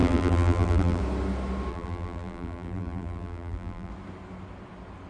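A motor vehicle's engine running close by, loud at the start and fading steadily.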